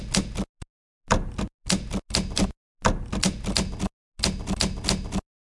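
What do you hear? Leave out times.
Simulated typewriter keystrokes from an iPad typewriter app.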